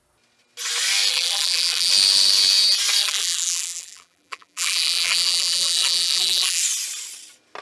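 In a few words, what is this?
jigsaw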